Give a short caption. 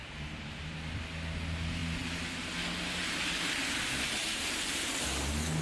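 A car driving past on the street.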